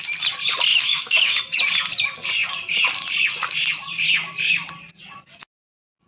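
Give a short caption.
Birds squawking and chirping, with the light splatter of water flicked by hand from a steel bowl onto a bare-earth courtyard.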